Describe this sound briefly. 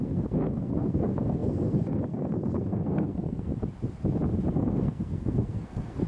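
Wind buffeting the camera's microphone.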